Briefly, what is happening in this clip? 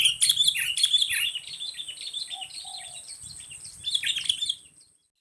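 Sooty-headed bulbul calling in short bubbly chirps.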